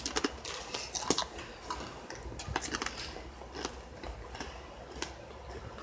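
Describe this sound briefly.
Ridged potato chips being bitten and chewed: a run of faint, irregular crunches and crackles.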